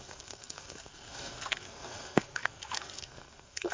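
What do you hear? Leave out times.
Snow and slush crunching and squishing at an ice-fishing hole as a hand works in it to lift out a hooked small bream, with a little sloshing of water.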